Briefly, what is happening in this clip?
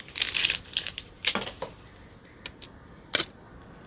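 Hands handling sweets and their plastic packaging on a table: bursts of crinkling and rustling, with a few sharp taps as pieces are set down.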